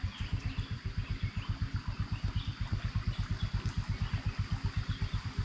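A small engine running steadily at idle, a low even pulsing of about nine to ten beats a second.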